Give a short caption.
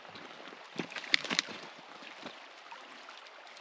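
River water running and sloshing.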